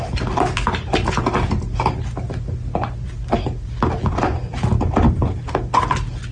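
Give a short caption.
German shorthaired pointer gnawing and chewing an air-dried, hair-on pig foot: irregular crunches and wet chewing clicks as she works at the tough skin and bone.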